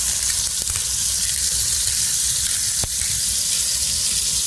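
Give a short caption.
Chicken breasts searing in hot oil in a nonstick pot: a steady high sizzle.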